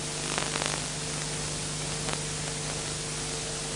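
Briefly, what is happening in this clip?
Steady hiss with a constant low hum: the playback noise of blank videotape.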